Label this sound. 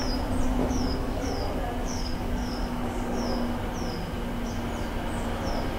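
bird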